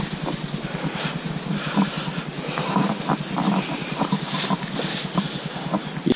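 Cattle and calves stirring in their shed: scattered light knocks and rustling in the straw, with one sharper knock about six seconds in.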